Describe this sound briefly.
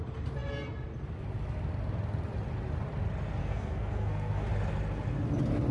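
Engine and road traffic noise.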